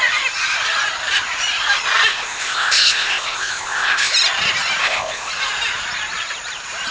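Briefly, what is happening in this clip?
A large mixed flock of parrots, small parakeets and macaws, calling all at once in a continuous shrill screeching chorus.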